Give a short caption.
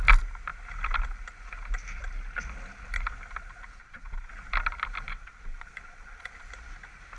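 Water rushing and splashing along a J/24 sailboat's hull under sail, heard from a camera mounted on the stern rail.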